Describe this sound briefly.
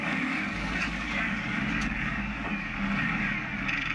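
Formula offroad buggy's engine running hard at high revs while climbing a steep dirt hill, heard from an onboard camera on the car.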